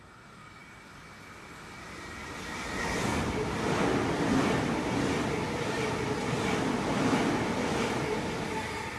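Sydney Trains double-deck electric suburban train passing through a station at speed: a rush of wheel and motor noise that builds, holds with a regular clatter from the wheels for about five seconds, then fades as it recedes.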